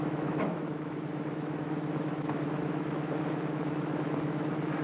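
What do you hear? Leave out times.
Steady machinery hum of a submarine's reactor room, swelling slightly.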